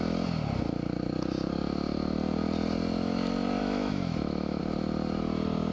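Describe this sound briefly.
Yamaha WR250R's 250 cc single-cylinder four-stroke engine accelerating under the rider.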